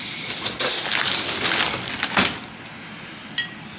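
Crinkling of a plastic chip bag being handled, in a few bursts with the loudest about a second in, then a single short click near the end.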